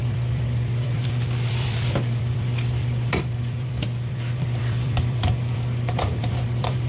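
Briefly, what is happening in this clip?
Light, scattered clicks and taps of a filleting knife and gloved hands working a large flounder fillet on a plastic cutting board, over a steady low machine hum.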